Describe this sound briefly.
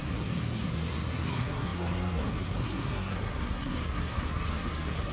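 A motor vehicle engine running with a steady low drone, along with road-traffic noise.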